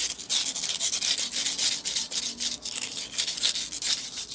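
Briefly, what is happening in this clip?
Fine sandpaper rubbed in quick repeated strokes along the metal shaft of a box-fan motor rotor, a steady scratchy hiss. It is polishing the blackened shaft clean.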